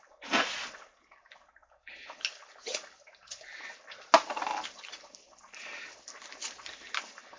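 A stainless steel stock pot of chicken curry boiling, its surface bubbling and popping irregularly, with a sharper pop a little past four seconds in.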